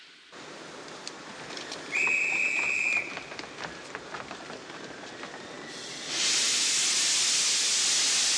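Steam locomotive standing at a station, hissing steam. A high whistle holds one steady note for about a second early on, and a louder rush of escaping steam follows in the second half, lasting about two seconds.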